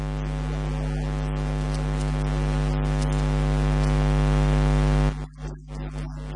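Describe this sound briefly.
Steady electrical mains hum with a buzzing stack of overtones, slowly growing louder.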